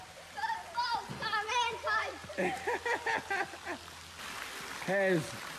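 Children's voices calling and shouting in short, high calls, with one louder call near the end, over the faint steady splashing of a fountain.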